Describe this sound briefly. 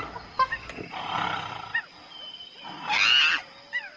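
Tigers snarling and growling in several harsh bursts, mixed with many short, high-pitched yelping calls that rise and fall.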